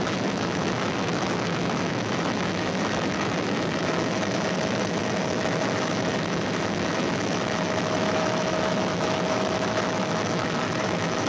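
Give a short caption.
Bell 206B-3 JetRanger III helicopter in flight, heard from inside the cabin: a loud, steady rush of turbine and rotor noise, with faint whining tones that come and go.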